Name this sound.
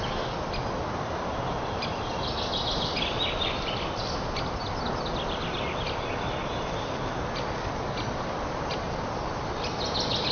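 songbird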